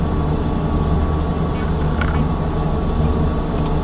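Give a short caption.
Steady low machine hum.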